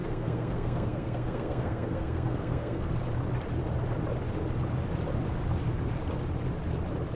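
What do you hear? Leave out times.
Outboard motor running steadily, pushing a small flat-bottomed work boat through the water.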